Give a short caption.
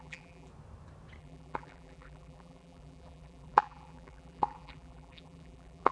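Pickleball rally.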